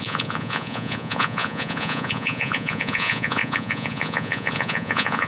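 Baby raccoon eating cat food, chewing with a rapid run of short, sharp clicks and smacks that grow thickest in the middle.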